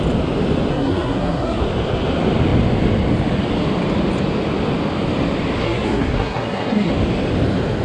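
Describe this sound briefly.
Heavy surf breaking and washing over a rock shelf, with steady wind buffeting the microphone.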